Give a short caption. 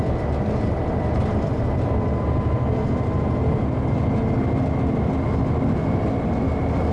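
Volvo B7TL double-decker bus accelerating, heard from the upper deck: a steady low diesel drone, with a whine that climbs slowly in pitch as speed builds.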